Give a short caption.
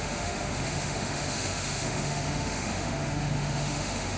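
ODB 650 leaf vacuum running steadily at working speed, its engine and fan drawing raked dry leaves up through the intake hose and blowing them into the truck box.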